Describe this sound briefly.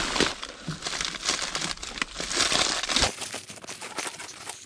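Crunching and rustling of someone crawling over loose attic insulation, with scattered short knocks and scrapes against the ceiling timbers.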